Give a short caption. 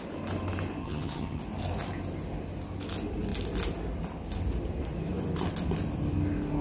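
Baby white rats gnawing and nibbling a piece of biscuit: irregular crisp crunching clicks.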